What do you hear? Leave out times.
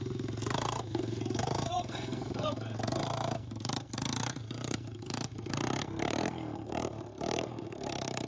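Small 90cc Yamaha dirt-bike engine revving and easing off as the rider lifts the front wheel and holds wheelies.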